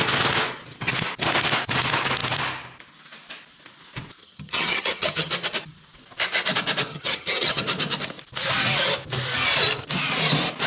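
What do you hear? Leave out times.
Pneumatic upholstery staple gun firing in rapid runs of sharp clicks, driving staple after staple through fabric into a wooden frame, with short pauses between the runs.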